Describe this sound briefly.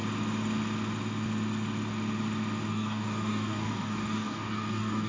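New Holland tractor engine running steadily while it pulls and drives a Lely round baler working along a row of cut grass.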